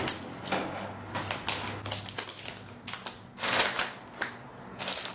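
Plastic packaging bag of a building-block set crinkling and crackling as a child handles and opens it, in irregular bursts, loudest near the end.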